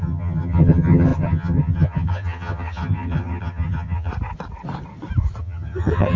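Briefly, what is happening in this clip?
Bull mastiff panting heavily with its tongue out, in quick repeated breaths.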